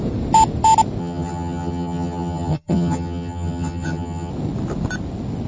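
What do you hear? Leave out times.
Wind buffeting the microphone of a high-altitude balloon's onboard camera in flight, a steady rumble.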